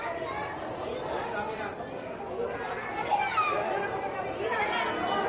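Crowd chatter: many adults and children talking at once, with no words standing out, and a few high-pitched child voices rising above it about three seconds in.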